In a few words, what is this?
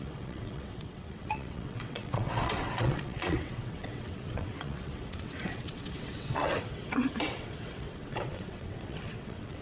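waffle maker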